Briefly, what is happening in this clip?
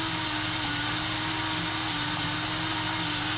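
Electric salt grinder running steadily: its small motor hums at an even pitch under a grinding hiss as it grinds salt crystals.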